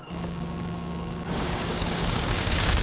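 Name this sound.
tape static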